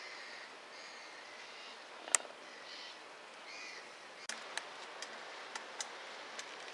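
Small birds chirping faintly over steady outdoor background noise by open water. There is one sharp click about two seconds in and a few lighter clicks in the second half.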